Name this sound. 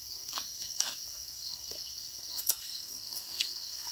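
insects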